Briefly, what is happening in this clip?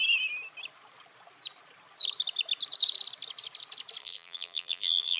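European robin singing.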